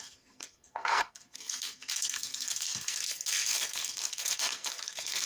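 Foil wrapper of a Magic: The Gathering booster pack crinkling and crackling in the hands as it is handled, from about one and a half seconds in almost to the end. About half a second in there is a brief voice-like sound, the loudest moment.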